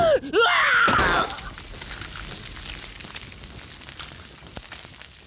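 A man screaming while burning alive, breaking off for a moment and stopping about a second in. Then a quiet crackling of flames with small pops, slowly fading.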